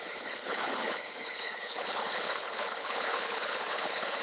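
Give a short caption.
A 150-year-old belt-driven bandsaw, powered by an old stationary engine, ripping spruce 3x2 lengthwise.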